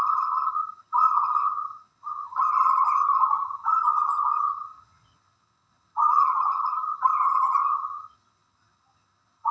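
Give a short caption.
Zebra dove (perkutut) cooing in a long run of short, repeated phrases with brief gaps between them.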